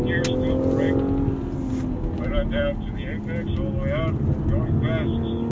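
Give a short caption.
BMW X4 M40i's turbocharged 3.0-litre inline-six heard from inside the cabin under hard driving in manual mode.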